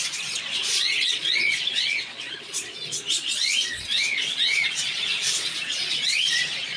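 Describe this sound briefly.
A dense, continuous chorus of many caged small birds chirping, with short chirps overlapping one another throughout.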